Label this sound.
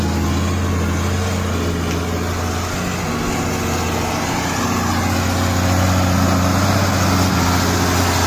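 truck engine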